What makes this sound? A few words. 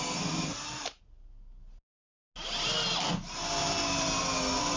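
drill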